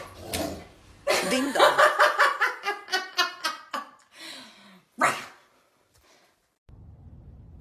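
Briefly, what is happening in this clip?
Dogs barking.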